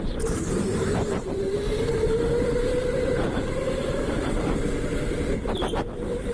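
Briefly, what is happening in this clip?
Electric go-kart's motor whining under way.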